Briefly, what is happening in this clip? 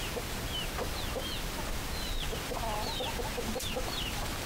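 Chickens foraging: a steady scatter of short, high, falling peeps from young birds.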